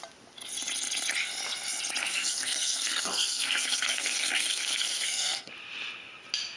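Air blown through a straw into a bowl of soapy water, bubbling steadily. It breaks off for about a second and a half near the end, then starts again.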